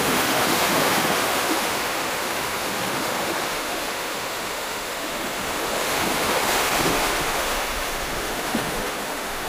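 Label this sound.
river water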